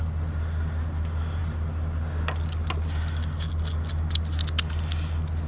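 Metal hardware clinking and jangling in a quick run of sharp clicks through the middle, as gloved hands work the cable cart's fittings on the aerial strand. A steady low hum, like an idling engine, runs underneath.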